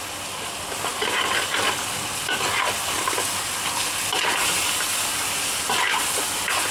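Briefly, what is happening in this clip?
Mud crabs stir-frying in curry paste in a wok: steady sizzling with irregular clinks and scrapes of the metal spatula against the wok and the crab shells.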